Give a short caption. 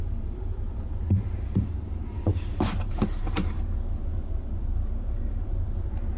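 Steady deep rumble of an Amtrak Superliner car in motion, heard from inside the car.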